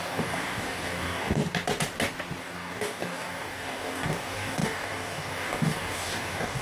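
Sharp knocks and taps over a steady low hum: a quick run of five or six about one and a half seconds in, then single ones now and then.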